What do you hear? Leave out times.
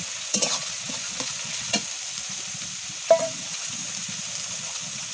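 Sliced onions sizzling in hot oil in a metal kadai, stirred with a metal spatula that scrapes and clicks against the pan. The frying hiss is steady.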